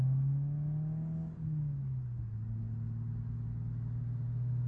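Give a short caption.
2022 Subaru WRX's turbocharged 2.4-litre flat-four through a MAPerformance aftermarket exhaust, heard from inside the cabin.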